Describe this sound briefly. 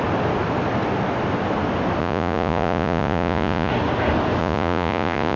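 Steady wind noise on the microphone over a low, even diesel engine drone from the container ship and the harbour tug towing at her stern.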